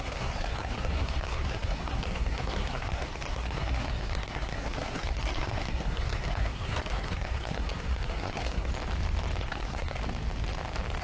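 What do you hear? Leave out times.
Steady rain falling, with frequent sharp ticks scattered through it.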